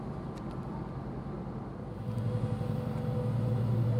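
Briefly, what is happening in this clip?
Diesel locomotive leading a bi-level commuter train, its engine running with a steady low drone and a held mid-pitched tone as it approaches.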